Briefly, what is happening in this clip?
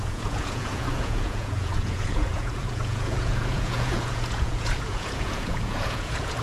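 Water rushing and washing along a sailboat's hull as it sails in following seas, with wind buffeting the microphone.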